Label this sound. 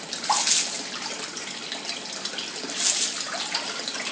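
water splashing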